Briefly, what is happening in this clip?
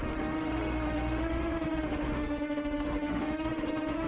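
Model aircraft motor: a low rumble.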